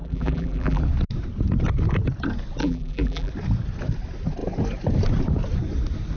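Wind on the microphone and water slapping against a small boat's hull, with irregular knocks and bumps from people moving about on board.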